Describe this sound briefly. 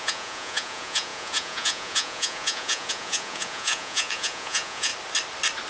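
Knife blade held upright, scraping the graphite core of a triangular pencil to a point.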